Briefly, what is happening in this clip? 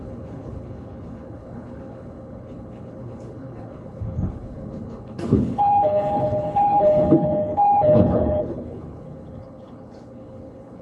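JR 209-series electric train running, heard from inside the front car.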